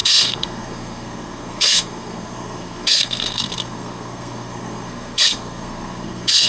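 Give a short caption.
Two small servo motors swinging the prop's wings up and down at their full, not yet slowed speed.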